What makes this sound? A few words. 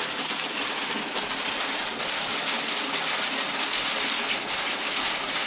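pouring water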